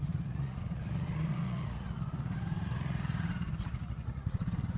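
A motorcycle engine running steadily, with a low, even rumble.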